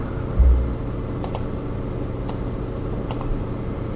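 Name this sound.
computer mouse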